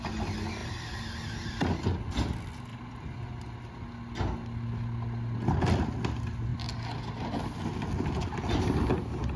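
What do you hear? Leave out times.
Mack LEU rear-loader garbage truck idling while trash cans are emptied and knocked against the McNeilus hopper, with many sharp clanks and bangs.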